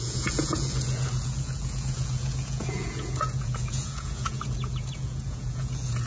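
Soft sizzling and crackling from the cast-iron skillet of cheesy potatoes and spinach over live charcoal, with a few light clicks and taps scattered through.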